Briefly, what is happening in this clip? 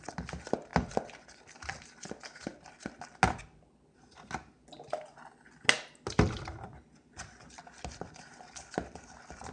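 Metal spoon stirring thick homemade glue slime in a plastic bowl, knocking and scraping against the bowl in irregular strokes, with a few short pauses and some louder knocks.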